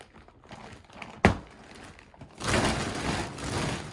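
Thin plastic bag rustling and crinkling as it is untied and pulled open by hand, with one sharp snap about one and a half seconds in, and louder, fuller rustling over the second half.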